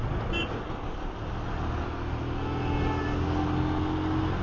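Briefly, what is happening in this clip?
Single-cylinder Royal Enfield Himalayan engine running at road speed under wind rush.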